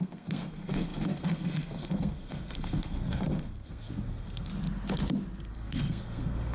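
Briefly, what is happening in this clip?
A cardboard parcel being cut open with scissors: many short snips, scrapes and clicks as the blades work through packing tape and cardboard, with the box being handled and shifted on the table.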